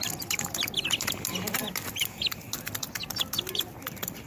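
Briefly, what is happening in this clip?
Young aseel chickens pecking grain from a metal bowl: a fast, irregular patter of sharp beak clicks on the bowl, with some clucking.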